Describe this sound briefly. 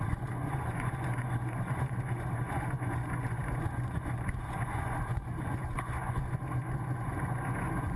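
Road bike rolling along tarmac.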